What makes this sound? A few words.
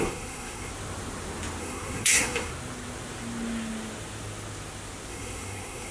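lighter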